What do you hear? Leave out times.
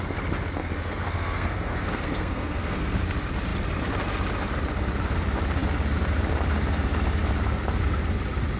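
Honda XRV750 Africa Twin's V-twin engine running steadily at low revs as the motorcycle is ridden.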